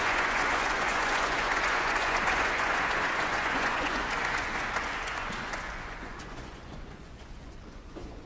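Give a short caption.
Audience applause in a large hall.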